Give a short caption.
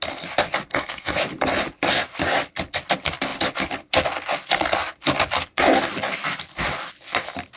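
Short handheld bristle broom sweeping a tiled floor: quick, irregular scratchy strokes of the bristles across the tiles.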